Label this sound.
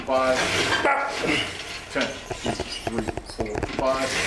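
grunting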